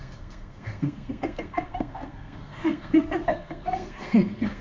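People laughing in short, repeated bursts of giggling and chuckling, starting about a second in.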